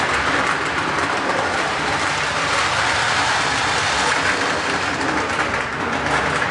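Lionel O-gauge model train running on FasTrack, a steady rumble of motor and metal wheels on the rails as it passes.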